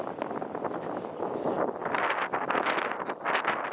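Strong mountain wind buffeting the camera microphone, a loud rushing and rumbling noise that gusts harder about halfway through.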